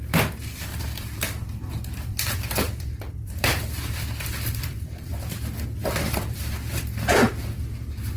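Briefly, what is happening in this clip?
Bubble wrap around a cardboard TV box crinkling and rustling as the box is handled, with scattered sharp crackles.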